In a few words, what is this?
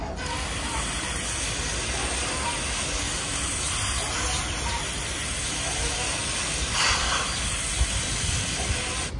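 hiss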